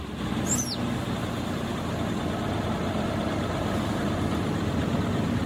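A large engine idling steadily, with a brief high falling squeak about a second in.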